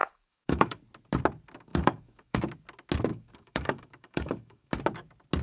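Footsteps on a hard floor, a steady walking rhythm of thumps about three every two seconds, getting much louder just before half a second in.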